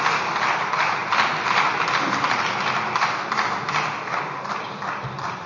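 Applause from a group of people clapping, fading away over the last couple of seconds.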